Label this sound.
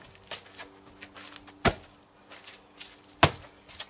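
patio slab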